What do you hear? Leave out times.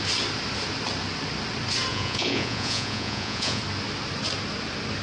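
Kitchen handling around a tava on the stove: irregular light knocks, clicks and scrapes of the pan and utensils over a steady hiss.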